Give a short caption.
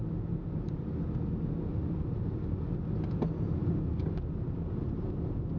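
Car driving downhill, heard from inside the cabin: a steady low rumble of tyre and engine noise, with a few faint clicks.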